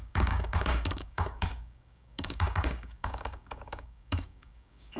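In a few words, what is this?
keyboard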